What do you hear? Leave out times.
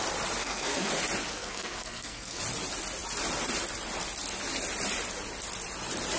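Rain pattering steadily.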